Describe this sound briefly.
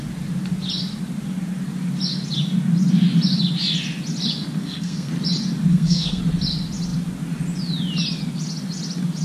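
Small garden birds chirping in quick runs of short high notes throughout.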